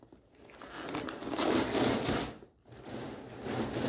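Rustling and crinkling of toy packaging being handled, in two stretches with a brief pause between them.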